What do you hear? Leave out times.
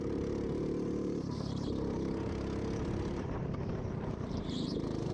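Rental go-kart engine heard from the driver's seat, running at full throttle, its pitch climbing along the straights and dropping briefly several times as the driver lifts off for corners.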